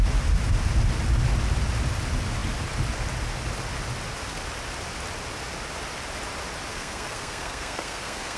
Tangara, Rio Acima, Brazil - Rain and thunder during the night, in Brazil
During a summer night in the countryside of Brazil, in the state of Minas Gerais... somme light rain and big thunders.
Recorded by an ORTF setup Schoeps CCM4x2
On a Sound Devices 633
Recorded on 24th of December of 2018
GPS: -20,11125573432824 / -43,7287439666502
Sound Ref: BR-181224T01
Rio Acima - MG, Brazil, 24 December 2018